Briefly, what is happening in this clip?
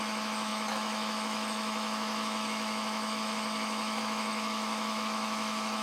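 Electric blender motor starting and running steadily, grinding fenugreek seeds and cloves into a fine powder; its pitch creeps slightly up as it runs.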